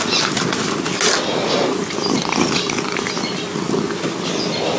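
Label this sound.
cat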